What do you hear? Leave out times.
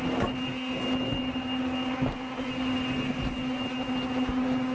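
Makita CL108FD 10.8 V cordless stick vacuum running with a steady motor hum and high whine, with a few light knocks.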